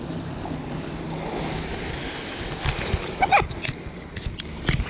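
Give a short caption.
Steady wind and surf on the microphone.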